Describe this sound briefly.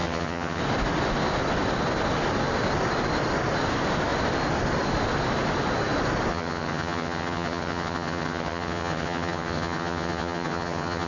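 Wind blowing over the microphone of an FPV camera on a Skywalker RC plane gliding with its motor switched off: a steady rush of noise with no motor sound.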